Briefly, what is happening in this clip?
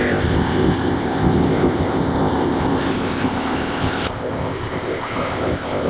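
Ocean surf breaking and washing up a sandy beach, a steady loud rush, with wind noise on the microphone.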